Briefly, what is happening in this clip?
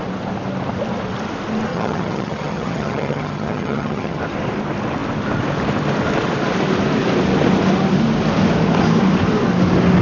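Triple Mercury 350 outboard engines on a Cigarette GTS 39 center console running at speed, with the rush of water and spray off the planing hull.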